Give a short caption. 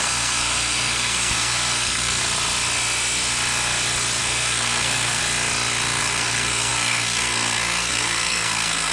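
Makita 18V cordless impact wrench hammering without a break as it backs a long screw out of a wet log, the moisture in the wood making it labour under heavy friction.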